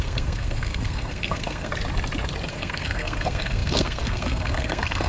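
Water from a small statue fountain splashing and trickling steadily into a lily pond.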